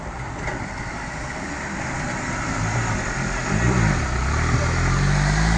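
Rushing river water, with a pickup truck's engine coming up louder and closer as the truck wades through the river. The engine's pitch rises and falls briefly about two-thirds of the way in, then holds steady and loud.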